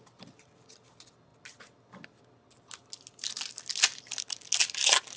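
A few faint taps of trading cards being handled and set down, then about three seconds in, the loud crinkling and tearing of a hockey card pack's foil wrapper being ripped open.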